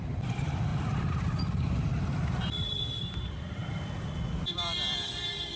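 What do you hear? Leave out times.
Street traffic noise of cars and motorcycles passing.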